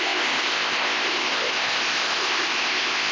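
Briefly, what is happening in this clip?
Steady rush of water from a waterfall and its shallow, rocky mountain stream, flowing over stones.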